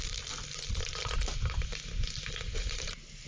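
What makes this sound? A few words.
frying food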